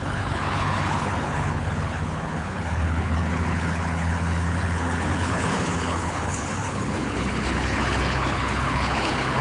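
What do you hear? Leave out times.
Busy road traffic: a steady stream of cars, vans and motorcycles passing at speed, with tyre noise and engines.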